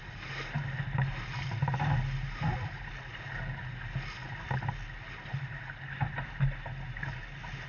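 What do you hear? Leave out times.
Boat on the water: a steady low hum with a wash of water noise and scattered short knocks against the hull.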